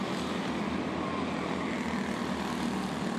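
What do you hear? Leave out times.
Several Junior Honda quarter midget race cars running flat out together, their small Honda engines making a steady, overlapping buzz whose pitch rises and falls now and then as the cars go through the turns.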